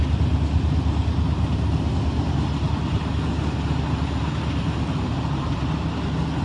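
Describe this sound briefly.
ONCF DH 350-class diesel-hydraulic locomotive hauling a passenger train past.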